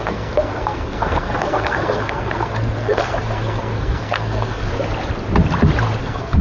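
Water sloshing and splashing around a canoe on the sea, over a steady low hum. A few stronger thumps come in the last two seconds.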